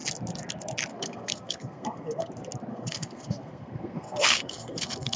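A trading-card pack wrapper crinkling and being torn open by hand: a run of small crackles, then two louder rips near the end.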